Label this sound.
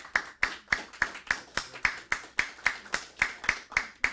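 clapping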